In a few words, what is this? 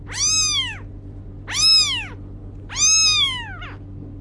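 kitten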